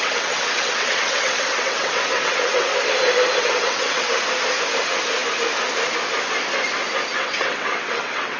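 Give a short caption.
O scale model steam locomotive, a K-Line New York Central Hudson, and its train running on three-rail track: a steady rolling rumble of wheels on the rails.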